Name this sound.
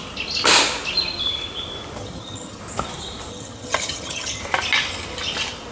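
knocks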